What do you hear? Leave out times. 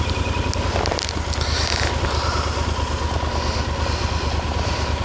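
Yamaha Super Ténéré's parallel-twin engine running at low speed.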